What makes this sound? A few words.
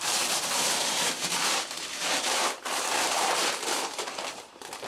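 paper rustling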